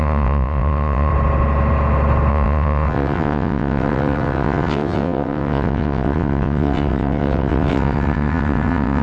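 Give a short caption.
Big John 65-inch tree spade truck running with its hydraulics worked from the control levers. The engine and pump tones shift several times as the valves are moved.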